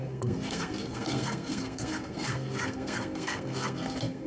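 A wire whisk beating thick gram-flour and semolina batter in a stainless steel bowl, its wires scraping and clinking against the metal side in quick, uneven strokes, about two to three a second.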